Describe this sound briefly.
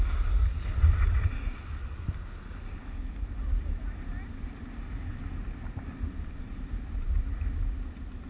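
Wind buffeting the microphone of a camera carried down a ski slope, a low uneven rumble that swells and fades, with the hiss of skis sliding on snow beneath it.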